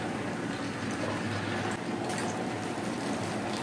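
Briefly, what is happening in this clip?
Raw banana slices sizzling in hot cooking oil in a frying pan as they are dropped in: a steady frying sizzle with small crackles.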